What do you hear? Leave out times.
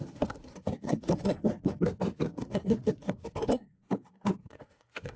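Irregular knocks, clicks and clatter of boiler parts and tools being handled.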